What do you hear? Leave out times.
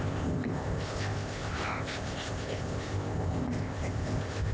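Light clicks and knocks from hands working wires and fittings inside a car body, a few times, over a steady low background hum.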